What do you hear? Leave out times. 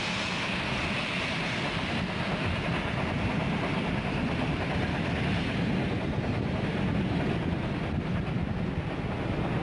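A steam-hauled train of passenger carriages running past at speed, a steady rush of wheels on rail.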